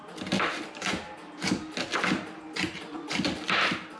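Kitchen knives chopping shallots on a cutting board: a run of sharp knife taps, roughly two a second and unevenly spaced, as two people mince at once.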